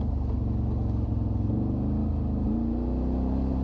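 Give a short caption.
ATV engine running with the throttle opened and eased again and again.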